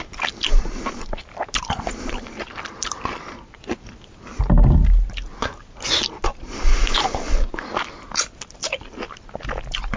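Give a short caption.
Close-miked eating sounds: a person biting and chewing.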